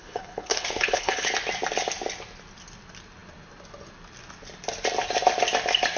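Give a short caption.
Ice cubes rattling and clinking against a glass jar as it is lifted and tipped.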